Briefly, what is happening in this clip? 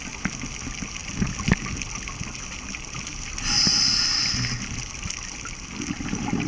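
Scuba diver breathing through a regulator underwater.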